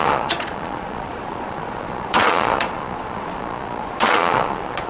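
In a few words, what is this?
carbine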